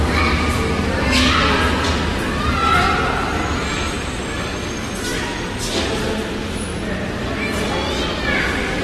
U Moritzplatz, Berlin, Germany - Moritzplatz underground mezzanine
A concrete cavern with tiled pillars that is both a subway for crossing the road and an entrance to the U-Bahn. There are not so many people for rush hour, maybe because of the Covid lockdown-light that currently rules Berlin. Suddenly two girls burst out laughing. They've been hiding from someone and jump out when he passes. I have been here often. It is one of the most inhospitable U-bahn stations in the city. But strangely compelling too.
Deutschland